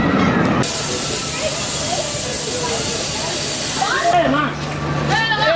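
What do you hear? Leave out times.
Amusement-park ambience: a jumble of voices and machinery.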